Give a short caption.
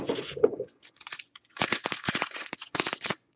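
Foil wrappers of trading-card packs crinkling and tearing as the packs are opened by hand, in repeated bursts, along with cards being handled.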